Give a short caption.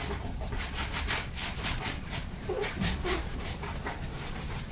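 Two Persian cats mating.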